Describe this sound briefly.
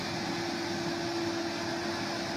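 Heavy diesel logging trucks loaded with logs running as they crawl past, a steady drone with a held tone that wavers slightly in pitch.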